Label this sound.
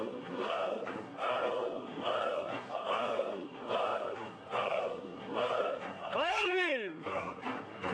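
chanting crowd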